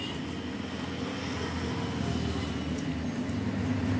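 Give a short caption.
Road traffic noise.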